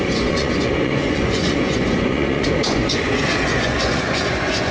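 Commercial gas wok burner running with a steady rushing noise while a metal utensil scrapes in repeated strokes around a stainless steel wok, stirring butter and flour. One sharp metallic knock about three seconds in.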